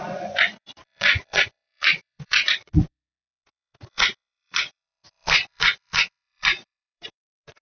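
Chalk striking and scratching on a blackboard in short strokes: about fifteen quick, irregular taps as lines and labels are drawn, with a pause of about a second just after three seconds in.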